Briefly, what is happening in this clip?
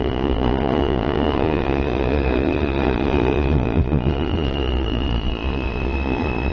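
Alstom R160A-2 subway train pulling into an underground station.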